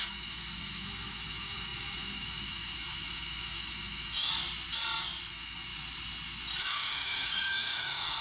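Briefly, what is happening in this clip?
CNC profile grinder's wheel rough-grinding a profile knife.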